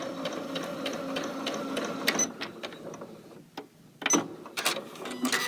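Janome Skyline S7 sewing machine stitching slowly with a steady hum and about three needle ticks a second, stopping a little over two seconds in. Scattered clicks and knocks follow, with a brief pitched whir near the end.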